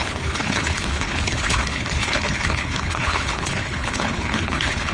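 Steady rain falling on wet ground, with a few scattered clicks and one sharp click a little over three and a half seconds in.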